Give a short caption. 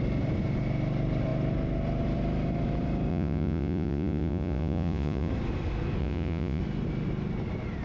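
Motorcycle engine running steadily under way, with road and wind noise over it.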